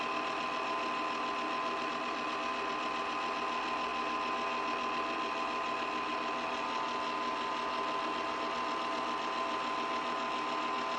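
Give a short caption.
8mm film projector running steadily: a continuous mechanical whir and clatter of the film transport, with a steady tone throughout.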